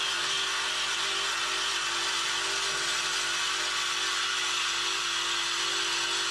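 Reciprocating saw (Sawzall) running steadily, its blade cutting through a truck's exhaust pipe.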